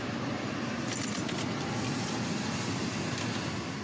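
Steady low rumble inside a car with the engine running. A few sharp clicks come just over a second in, and another comes near the end.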